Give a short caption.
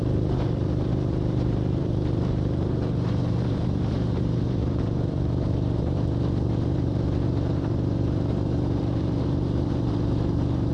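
Inside a car cruising at a steady highway speed: a steady drone of engine and tyre noise with a few fixed low hum tones, unchanging in pitch and level.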